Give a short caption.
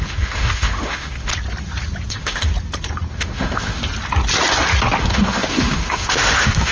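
Footsteps squelching through wet mud and tall grass.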